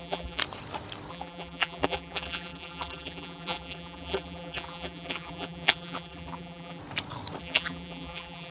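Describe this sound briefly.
Close-miked eating: a person biting and chewing fresh raw leaves and spicy santol salad, with frequent irregular crisp crunches and wet chewing.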